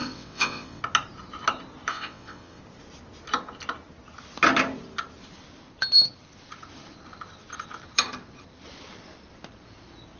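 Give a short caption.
Wrench clicking and clinking on the steel bolts of a crop sprayer's caster wheel mount as the caster is unbolted: irregular metal ticks and clinks, with a few louder knocks and one short metallic ring.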